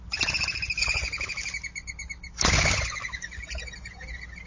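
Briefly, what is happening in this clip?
Small birds chirping in short scattered bursts over a steady low hum.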